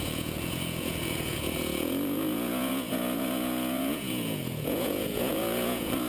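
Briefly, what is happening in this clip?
Yamaha YZ250F four-stroke motocross bike engine revving hard, its pitch climbing and dropping again and again as the rider accelerates, shifts and backs off through turns.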